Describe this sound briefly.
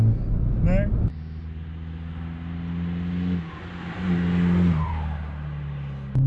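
Tuned VW Bora 1.9 TDI four-cylinder diesel pulling hard at about 4,000 rpm, heard as a steady drone inside the cabin.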